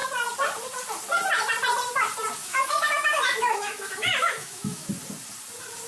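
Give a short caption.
People talking over shrimp sizzling in oil in a wok, with a few knocks of utensils against pans.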